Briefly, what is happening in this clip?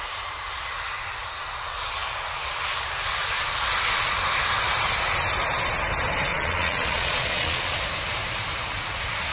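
Jet airliner passing low on its landing approach.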